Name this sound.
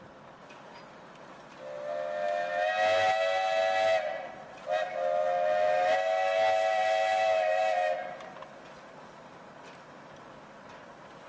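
steam whistle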